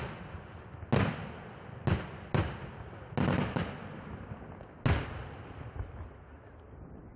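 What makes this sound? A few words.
fireworks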